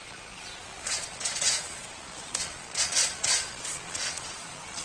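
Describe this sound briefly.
A boxer throwing punches.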